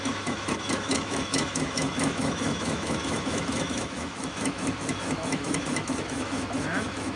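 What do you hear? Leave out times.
Metal lathe running with its chuck spinning: a steady motor hum.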